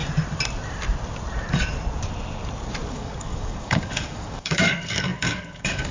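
A few light clicks and knocks as grilled lamb pieces and peppers are set on a plate, the loudest about three and a half and four and a half seconds in, over a low steady background rumble.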